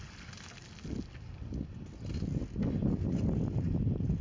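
Bicycle being ridden: rattling and clicking from its chain and freewheel, over a low rumble that grows louder nearly three seconds in.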